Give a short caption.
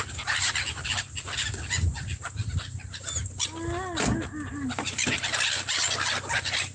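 A flock of gulls calling over and over, many short harsh calls overlapping, as they swoop around for food.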